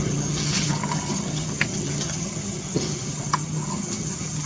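A macaque eating from a foil snack packet: a few short, sharp clicks and crinkles of the packet against a steady low hum and high hiss.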